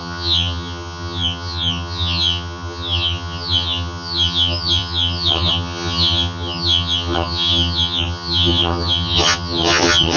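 Birds chirping in the background: a long, fast series of short, high chirps, each falling in pitch, over a low steady hum. A few sharp knocks come near the end.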